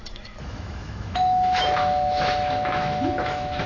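Two-tone doorbell chime: a higher note sounds about a second in, and a lower note joins half a second later, both ringing on steadily. Footsteps on a hard hallway floor come under the chime.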